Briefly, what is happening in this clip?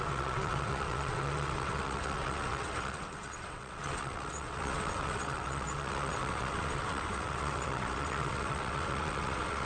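Bus engine running with road and cabin noise, heard from inside the moving bus.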